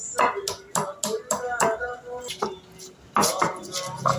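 Stone pestle pounding and grinding chopped guava pieces in a flat stone mortar, with knocks of stone on stone about three a second. After a short pause a harder strike lands near the end.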